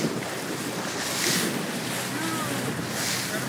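Water washing past a small boat's hull, with wind on the microphone. Three brief hissing splashes come as dolphins surface alongside.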